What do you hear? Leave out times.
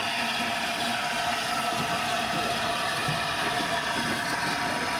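Peppercorn A1 Pacific steam locomotive 60163 Tornado working slowly past at the head of its train, with a steady mechanical hum and some voices.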